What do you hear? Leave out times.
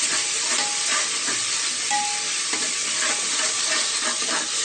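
Metal spatula stirring and scraping against the bottom of a pressure cooker, in irregular clicks, over a steady sizzle of onions, mint and ginger-garlic paste frying in sesame oil.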